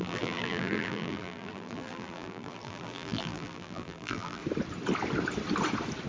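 Small waves lapping and splashing against the hull of a kayak, with scattered light irregular knocks, busier in the second half.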